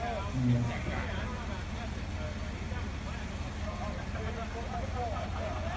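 Forklift engine running steadily under a load, a continuous low hum, with a brief louder low sound about half a second in. Voices of the crew talk over it.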